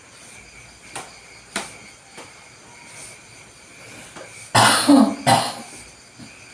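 A person coughing, three quick coughs in a row a little before five seconds in, over the steady chirring of crickets.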